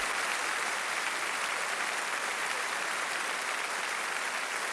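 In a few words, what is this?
audience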